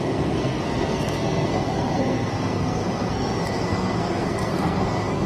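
Jet airliner engines running at taxi power: a steady rumbling hiss with a faint constant high whine.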